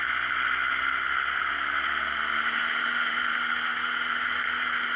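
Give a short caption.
Steady wind rush over the microphone of a moving motorbike, with a faint engine note underneath that rises and falls as the rider slows and speeds up through bends.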